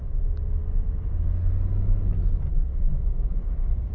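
Car on the move with a steady low engine and road rumble, the engine note rising as it accelerates from about a second in.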